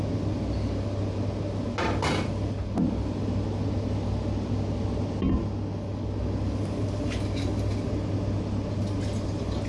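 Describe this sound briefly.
Steady low hum with a few sharp clinks and knocks of a stainless-steel container being picked up and set down on a kitchen counter.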